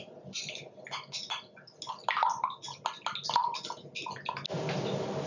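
Raw eggs being beaten with chopsticks in a glass measuring jug: rapid, irregular clicks and taps of the chopsticks against the glass over the wet slosh of the egg. About four seconds in, the clicking stops and a steady hiss of room noise takes over.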